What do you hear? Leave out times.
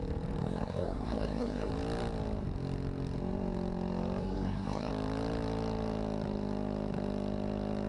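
Dirt bike engine running under way.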